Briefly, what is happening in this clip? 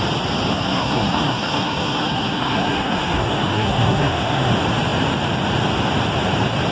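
Muddy river water pouring over a small concrete weir and down a rocky channel: a steady, loud rush of falling and churning water.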